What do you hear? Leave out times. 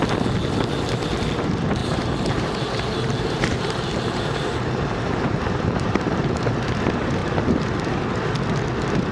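Wind rushing over the action camera's microphone as a road bike moves at speed, a steady low rumble of noise.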